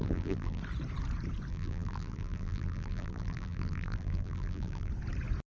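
Water splashing and lapping against a kayak's hull, over a steady low rumble. It cuts off abruptly about five and a half seconds in.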